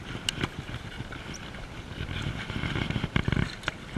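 Water splashing and sloshing around an inflatable pontoon float tube as the angler's finned feet kick, with a quick cluster of knocks and clacks from gear being handled about three and a half seconds in.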